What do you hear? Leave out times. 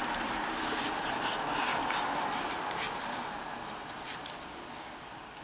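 Handling noise from a Nikon D600 camera body being turned over in the hands.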